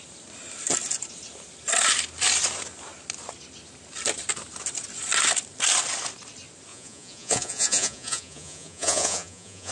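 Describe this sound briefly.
A spade digging dry, stony soil: irregular strokes of the blade chopping and scraping into dirt and gravel.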